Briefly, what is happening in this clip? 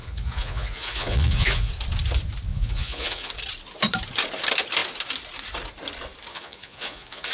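Thin split-bamboo strips rustling, clicking and scraping against each other as they are threaded through a basket frame by hand, in irregular bursts.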